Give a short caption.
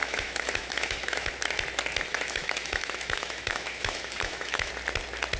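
Crowd applauding, a steady patter of many hands with some loud, close single claps standing out.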